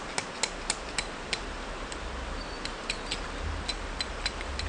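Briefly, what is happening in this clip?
Tent stakes being hammered into stony riverbed ground.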